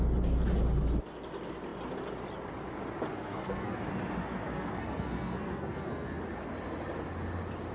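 Articulated city bus running, a deep rumble inside the cabin that cuts off about a second in. Street traffic noise follows, with a few brief high squeaks near the start.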